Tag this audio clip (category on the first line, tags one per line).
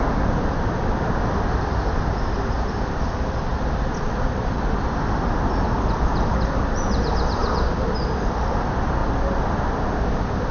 Soundscapes > Nature
nature
sound-installation
weather-data
data-to-sound
phenological-recording
natural-soundscape
alice-holt-forest
soundscape
Dendrophone
field-recording
modified-soundscape
raspberry-pi
artistic-intervention